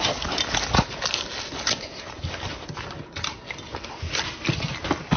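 Great Danes' nails clicking and tapping irregularly on a hardwood floor as the dogs move about.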